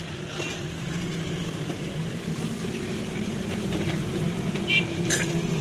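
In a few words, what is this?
motor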